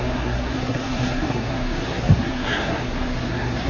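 Steady low mechanical hum, with one dull thump a little past halfway and a brief rustle just after it.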